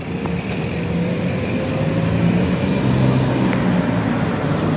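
Road traffic: a motor vehicle's engine running, growing a little louder about one and a half seconds in, with a faint slowly rising whine.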